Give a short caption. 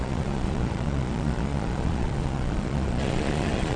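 Mountain stream rushing over boulders.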